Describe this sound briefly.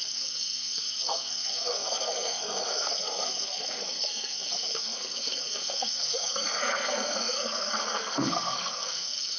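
Steady night-time insect chorus, a high shrill trilling that wavers slightly, over an irregular lower hiss.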